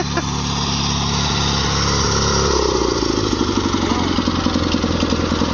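Engine of a 1978 Sears GT/18 lawn tractor running; about two and a half seconds in its note changes and it rises into a faster, pulsing run, as if throttled up.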